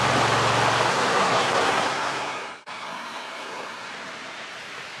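A stream's water rushing in a steady, loud hiss. It fades about two and a half seconds in, and after an abrupt cut a much quieter steady outdoor background follows.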